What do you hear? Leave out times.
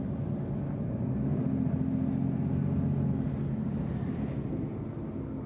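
Mercedes-Benz Citaro facelift city bus's diesel engine running steadily.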